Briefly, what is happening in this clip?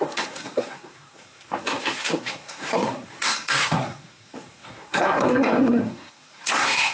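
Insulation slabs and timber being handled in a wooden attic: an irregular run of knocks, scrapes and rustles.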